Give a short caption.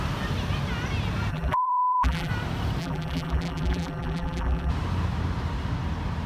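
Street traffic at a busy intersection: a steady low rumble of passing cars and scooters, with faint voices.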